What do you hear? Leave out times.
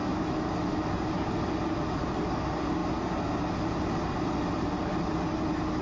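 Boeing 747-400 jet engines at idle thrust during taxi, heard from inside the cabin: a steady rushing hum with one held low tone.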